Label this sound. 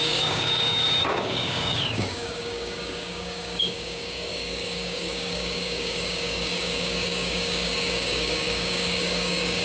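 train restroom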